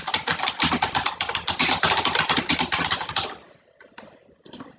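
Fast typing on a computer keyboard: a quick run of keystrokes that stops just under three and a half seconds in, followed by a few separate key presses.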